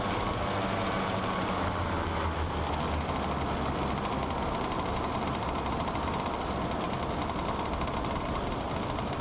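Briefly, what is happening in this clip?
125cc two-stroke TaG kart engine running at racing speed, heard onboard the kart with a hard, rattling note.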